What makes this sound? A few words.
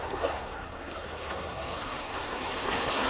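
ocean waves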